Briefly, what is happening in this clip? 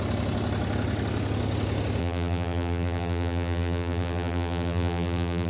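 Mahindra Yuvo 275 DI tractor's three-cylinder diesel engine running smoothly at a steady speed, driving a Surjeet thresher, whose drum and fans add a constant whirring rush as sheaves of straw are fed in. The level stays even throughout.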